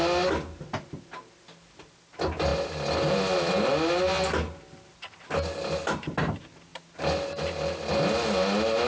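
Aurora A-801 leather skiving machine running in three bursts of a few seconds each while a strip of leather is fed through its blade to split it. Its whine rises and falls in pitch within each burst. A sharp knock comes about six seconds in.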